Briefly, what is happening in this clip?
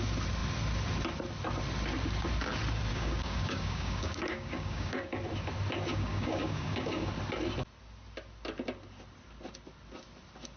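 Small clicks and scrapes of a metal fuel shutoff valve being seated against the tank and its mounting screws turned in with a screwdriver.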